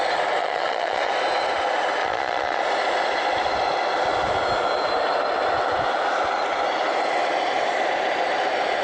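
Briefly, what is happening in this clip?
Radio-controlled scale construction machines running: a steady mechanical whir with a faint rising and falling whine, near-constant in level.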